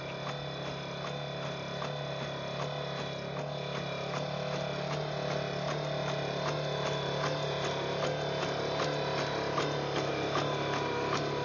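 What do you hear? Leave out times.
Boston Dynamics LS3 robotic mule running: its onboard engine and hydraulic drive make a steady drone with a wavering whine on top.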